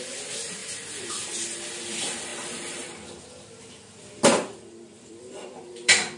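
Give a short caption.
Metal cookware clattering as a wok is set on a gas stove and pans are handled: three sharp clanks.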